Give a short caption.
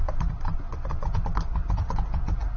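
Typing on a computer keyboard: a steady run of quick, irregular key clicks, with a few louder strokes standing out.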